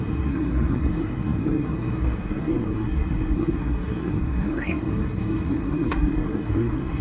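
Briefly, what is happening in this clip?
Steady cabin noise inside an Airbus A220-100: the even hum of its Pratt & Whitney PW1500G geared turbofan engines and air noise, with a constant low drone and a few faint rattles.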